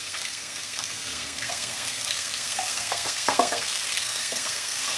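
Sliced onions sizzling in hot oil in a nonstick frying pan, with a wooden spatula stirring and scraping through them, the loudest scrapes about three and a half seconds in.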